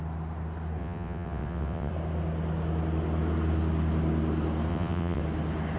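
A steady low engine hum at an unchanging pitch, swelling to its loudest about three and a half seconds in and then easing off.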